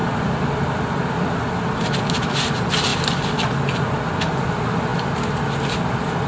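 Steady low background hum with a cluster of faint light clicks and rustles from a metal spatula laying egg and cheese onto toast on parchment paper, between about two and six seconds in.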